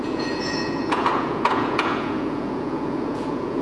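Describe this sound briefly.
28" x 72" Axelson engine lathe running under power: a steady geared whir from the headstock with a faint whine, broken by several irregular knocks and clatters.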